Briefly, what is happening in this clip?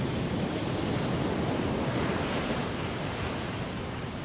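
Ocean surf: a continuous wash of breaking waves.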